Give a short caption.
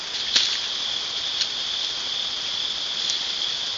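Steady high-pitched chorus of night insects over faint recorder hiss, with a few short sharp clicks.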